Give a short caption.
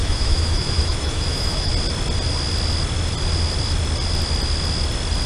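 Night insect chorus.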